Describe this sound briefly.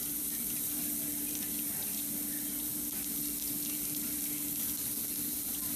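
Pork belly slices sizzling on a tabletop Korean barbecue grill: a steady hiss with scattered small crackles, over a constant low hum.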